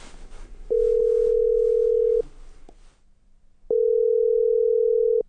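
Telephone ringing tone of an outgoing call: two long, steady, low beeps, each about a second and a half, with a pause of about the same length between them, after a faint rustle at the start.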